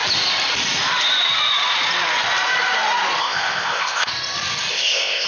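Echoing sports-hall din of volleyball play: sneakers squeaking on the court floor, balls being struck and bouncing, and the voices of players and spectators.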